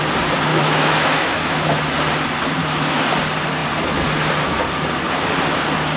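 Outboard-powered boat running at speed over open sea: a steady low engine hum under the rush of water from the wake and wind.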